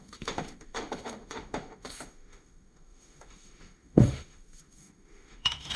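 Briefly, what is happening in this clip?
Metal clutch parts (a ring gear and billet clutch basket with its small bolts) clinking and knocking as they are handled and fitted together on a workbench.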